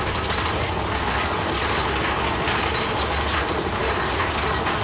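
Mine-train roller coaster heard from aboard a moving train: steady wind buffeting the camera microphone over the rumble of the train running along its track.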